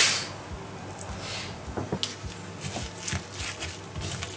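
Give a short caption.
Kitchen handling sounds.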